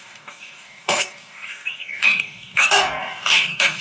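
Metal spoon mixing cooked rice in a steel pot: scrapes and clinks of the spoon against the pot, spaced about a second apart at first, then several in quick succession in the second half.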